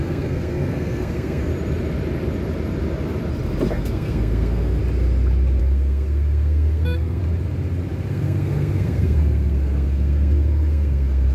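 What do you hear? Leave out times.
Inside a moving city bus: steady engine and road rumble.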